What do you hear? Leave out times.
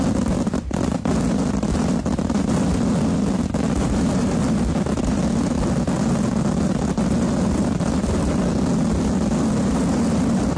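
Daytime aerial fireworks barrage: shell bursts and reports fired so fast they merge into one continuous loud rumble.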